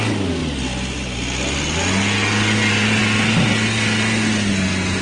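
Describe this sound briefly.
Massey Ferguson 2705E tractor's diesel engine running, its speed dipping and stepping up and down as the front loader carries a stack of sawn lumber.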